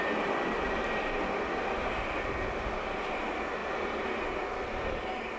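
Jerusalem Light Rail tram (Alstom Citadis) running past close by, a steady noise of steel wheels on rails and traction motors that grows slightly fainter near the end. A thin high whine fades out in the first second.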